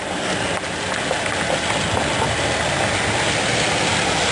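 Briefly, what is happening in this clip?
Model railway trains running on the layout: a steady whirr of small electric locomotive motors and wheels on the track.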